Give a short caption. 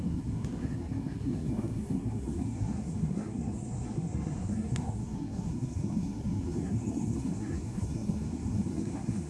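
Steady low cabin drone of a Boeing 777-300ER taxiing on the ground, its engines at low thrust, unchanged throughout, with faint voices in the cabin.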